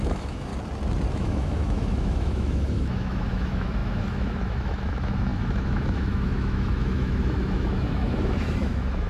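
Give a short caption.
Engine and road noise of a vehicle driving along, heard from inside with the window open.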